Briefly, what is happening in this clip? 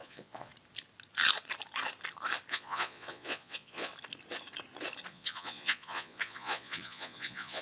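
Close-miked chewing of a handful of rice with dal and masala brinjal: wet mouth clicks and crackles that keep up steadily.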